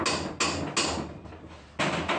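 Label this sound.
tool knocks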